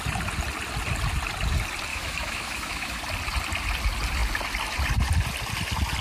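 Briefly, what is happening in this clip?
Small shallow stream trickling steadily over stones.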